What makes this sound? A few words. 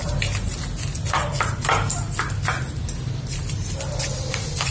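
spoon and bowl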